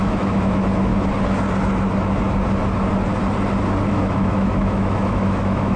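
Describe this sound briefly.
Car travelling along a highway: a steady low engine drone with a constant rush of road and tyre noise.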